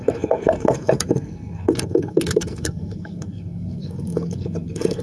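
Quick light taps and knocks in a wooden budgerigar nest box, in two runs of about five or six about a second apart, with a few softer clicks near the end, over a low steady hum.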